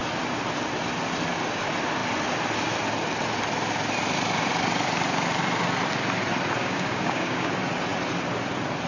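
A heavily loaded dump truck carrying limestone rocks drives away, its engine running steadily with tyre noise on gravel. The sound swells slightly about halfway through.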